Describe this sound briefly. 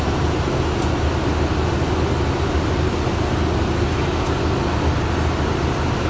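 City bus heard from inside its cabin: a steady low drone of engine and running noise, even in loudness throughout.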